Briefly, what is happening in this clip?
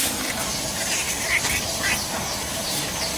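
A bird chirping.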